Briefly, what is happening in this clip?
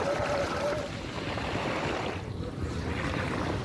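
Mountain bike tyres rolling through waterlogged grass and puddles, splashing water, with wind noise on the microphone.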